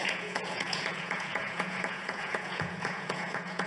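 Audience applause: a steady patter of many hands clapping, with single sharp claps standing out about four times a second.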